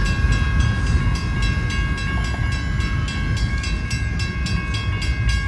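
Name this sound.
freight train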